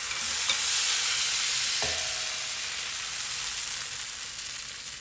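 Banh xeo batter sizzling in hot oil in a skillet, a steady hiss that slowly fades. A light click near the start and a soft knock about two seconds in.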